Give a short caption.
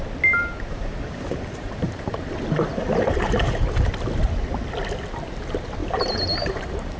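Kayak moving on river current: water sloshing and lapping against the plastic hull, with irregular swishes and knocks.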